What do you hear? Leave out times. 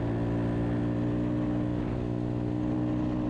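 Dirt bike engine running steadily.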